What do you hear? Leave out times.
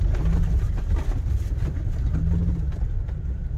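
2022 Toyota Tacoma TRD Pro driving over rough dirt, heard from inside the cab: its V6 engine runs under light load, the engine note rising and falling a little, with occasional thuds as the suspension takes the bumps.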